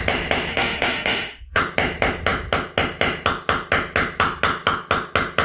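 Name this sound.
mallet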